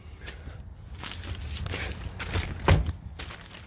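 Footsteps and handling noise as the camera is carried over to a rolled-up length of quilted diamond material, with one sharp knock about three seconds in.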